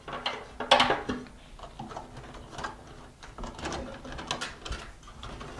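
Computer cables being handled and pushed into place inside an open desktop PC case: irregular clicks, rustles and light knocks of wire and plastic against the sheet-metal chassis. The loudest knocks come at the start and about half a second in.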